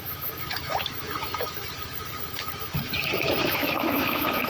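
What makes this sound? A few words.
pouring water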